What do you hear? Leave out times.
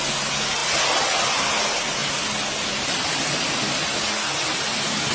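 Pressure washer spraying a jet of water onto a car's paintwork: a steady hiss over a low motor hum.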